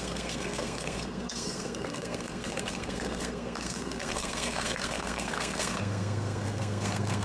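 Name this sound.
machine hum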